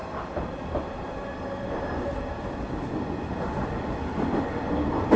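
Hanshin 1000 series electric train running, heard from inside the car: a steady rumble of wheels on rail. The motor's tone dies away at the start, and a loud rail-joint clack comes near the end.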